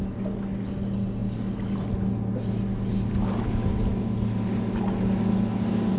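Small boat's motor running steadily with a low, even hum.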